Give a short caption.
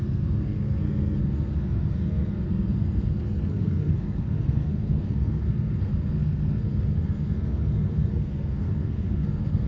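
Cabin noise inside a Boeing 787-10 taxiing: a steady rumble with the engines' even hum at low taxi power.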